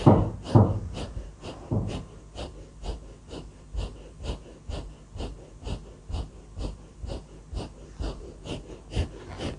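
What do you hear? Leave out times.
Rapid, rhythmic, forceful breathing through the nose of the Naqshbandi Owaisi silent zikr (zikr-e-khafi).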